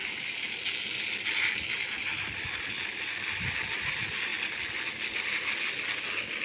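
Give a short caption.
Solar-powered winnowing machine's fan blowing while paddy grain is poured from a bamboo basket through its airstream.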